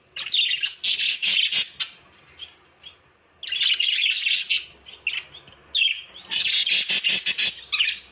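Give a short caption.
Several budgerigars chattering and chirping in quick bursts.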